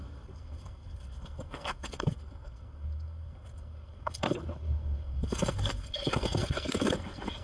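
Irregular knocks and taps on wood as the slatted headboard of a wooden bed is handled and worked by hand, a few at first, then a quick flurry in the second half.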